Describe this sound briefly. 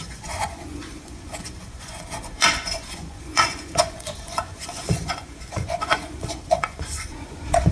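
Sharp clicks and light metallic clinking as a recessed ceiling downlight fitting and its lamp holder are handled, coming in scattered taps and two clusters of rapid clicks.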